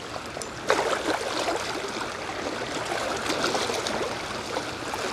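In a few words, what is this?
waves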